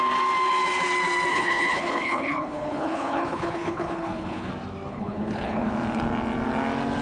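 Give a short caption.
Rear-wheel-drive saloon cars drifting, among them a BMW E30 and a Mercedes 230E: engines revved hard, rising and falling again and again, while the tyres squeal as they slide through the corner.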